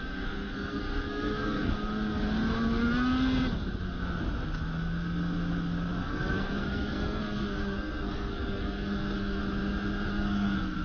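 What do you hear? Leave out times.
Ski-Doo snowmobile engine running at trail speed, heard close from the rider's seat.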